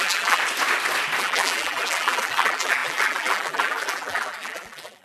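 Lecture-hall audience applauding, a dense steady clapping that dies away near the end.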